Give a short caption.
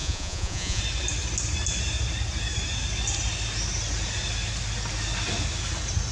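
Forest ambience: birds chirping in short, high calls scattered throughout, over a steady low hum.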